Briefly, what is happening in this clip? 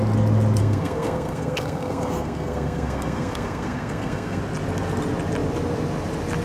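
Motor vehicle engines running close by.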